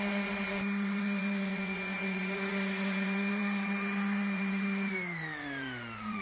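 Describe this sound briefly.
Electric power tool motor running at a steady speed.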